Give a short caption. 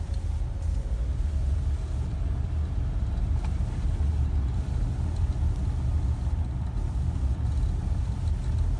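Steady deep road and engine rumble heard inside a moving car's cabin.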